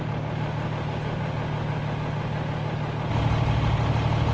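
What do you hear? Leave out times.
Fire engine idling: a steady low engine drone.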